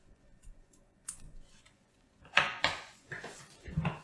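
Small plastic clicks and scraping as a USB programmer dongle is pulled off the plug-in connectors of a jumper-wire ribbon cable and the cable is handled. There is a sharp click about a second in, a louder pair of clicks with scraping past halfway, and a soft knock at the end.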